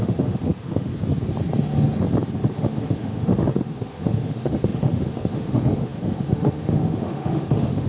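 Tools and loose parts clattering and knocking while a car's dash and steering column area are stripped. A faint high whine rises, holds and falls several times through it.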